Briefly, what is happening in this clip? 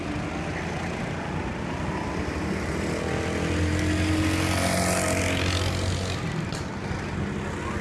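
Racing go-kart engines buzzing steadily as karts lap the circuit.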